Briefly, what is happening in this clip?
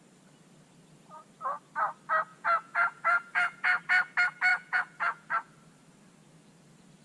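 Turkey yelping.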